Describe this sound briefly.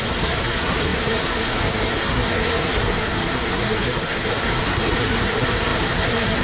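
RC model airplane's motor and propeller running at a steady throttle in flight, a constant pitched hum with fainter higher tones. Heavy wind rush over the onboard camera's microphone.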